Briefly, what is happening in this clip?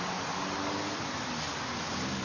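Motor vehicle running with steady road noise.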